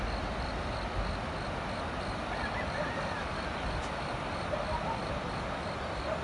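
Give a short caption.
Steady chorus of insects with a faint, evenly repeating high chirp, over a low rumble of wind on the microphone.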